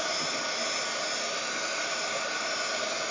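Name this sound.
heat gun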